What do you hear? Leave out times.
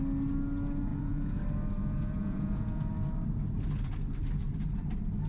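Subaru rally car's flat-four engine at full stage pace, heard from inside the cabin. It revs up again and again and falls away at each shift or lift, over constant road noise from the gravel with scattered sharp clicks.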